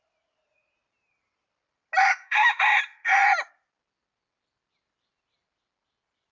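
Rooster crowing once, a four-part cock-a-doodle-doo lasting about a second and a half, starting about two seconds in.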